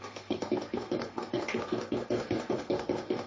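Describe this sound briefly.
A metal fork beating thick chocolate mug-cake batter in a mug: rapid, regular clinks of the fork against the mug.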